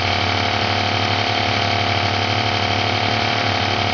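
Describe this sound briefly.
Small airbrush compressor running with a steady, even hum.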